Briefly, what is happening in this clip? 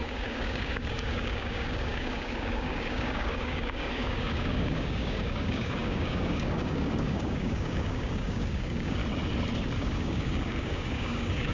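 Wind buffeting the microphone of a camera on a moving mountain bike, over the rumble of its tyres rolling on a dirt road.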